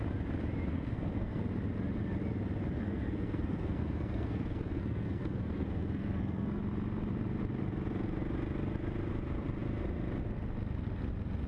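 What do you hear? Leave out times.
Motorcycle engine running at a steady cruise, heard from the moving bike with constant wind rush over the microphone.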